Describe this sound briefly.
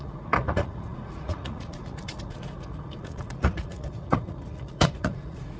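Scattered light taps and clicks of a silicone spatula and a pan lid being handled on a frying pan, over a faint low steady hum.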